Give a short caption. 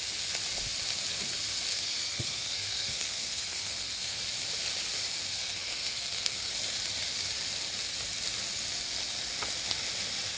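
Thin pork slices sizzling steadily on the hot ribbed plate of an electric grill.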